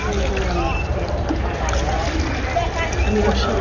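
Water spraying from a hand-pumped sprinkler head and splashing onto a tray of wet sand and pooled water, with faint children's voices behind it.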